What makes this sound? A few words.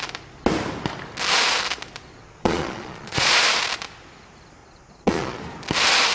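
firework cake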